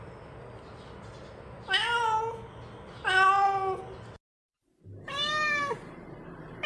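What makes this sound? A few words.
cat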